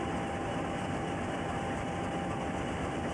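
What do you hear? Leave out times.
Steady drone of diesel locomotive engines idling around a depot, with a few faint steady tones over it. The sound changes abruptly several times.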